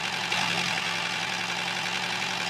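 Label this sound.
small motor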